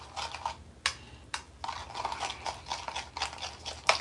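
Spoon stirring a gritty, crunchy mixture in a glass tumbler: a quick run of scraping and crunching strokes, with sharp clinks of the spoon against the glass about a second in, about one and a half seconds in, and a loudest one about four seconds in.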